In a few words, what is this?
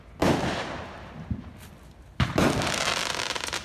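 fireworks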